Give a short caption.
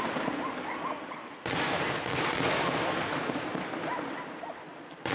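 Aerial firework shells bursting.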